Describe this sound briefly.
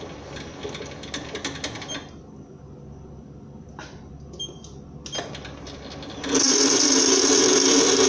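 SIEG SC4 bench lathe running in several spells while screw-cutting a thread in brass, the spindle and feed gearing whirring and stopping in between, with a few sharp clicks.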